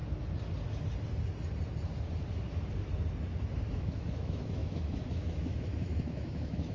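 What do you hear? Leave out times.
Freight train of autorack cars rolling past: a continuous low rumble of steel wheels on the rails, slowly growing louder.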